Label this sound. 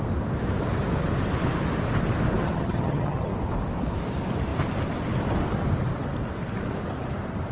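ocean surf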